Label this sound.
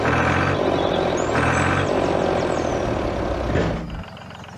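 tractor engine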